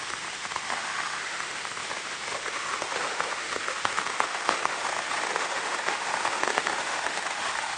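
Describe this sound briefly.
Rain falling.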